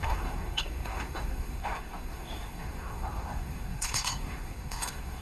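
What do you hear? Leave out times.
A metal spoon stirring molten lead in a small steel crucible on a gas stove burner. Scattered light clinks and scrapes of metal on metal.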